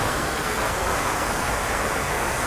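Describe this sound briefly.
Steady rushing hiss of water spraying and falling from a pond fountain, even and unbroken throughout.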